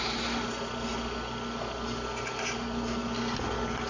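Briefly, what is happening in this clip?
Steady hum of running bench equipment with a few constant tones, under light handling rustles and a few small clicks, as a circuit board and tweezers are handled.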